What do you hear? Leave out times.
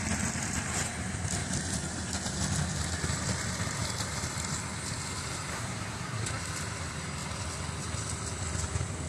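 Outdoor background noise: a steady low rumble of distant traffic.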